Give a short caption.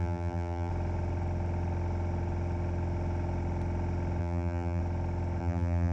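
Light aircraft's carburetted piston engine running steadily under power in the climb, heard from inside the cockpit.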